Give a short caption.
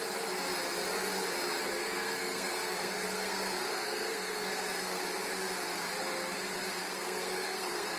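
Panasonic MC-E47 upright vacuum cleaner's 700 W motor running steadily as it is pushed back and forth over a rug, its tone wavering slightly with the strokes; the machine has been freshly serviced with a new brushroll.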